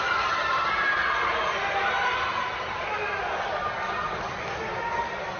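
Crowd of spectators at an indoor pool shouting and cheering on swimmers: a steady blur of many voices, with no single voice standing out.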